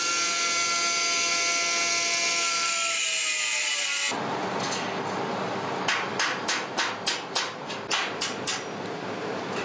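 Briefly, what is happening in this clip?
Chipping hammer striking slag off welded rebar joints.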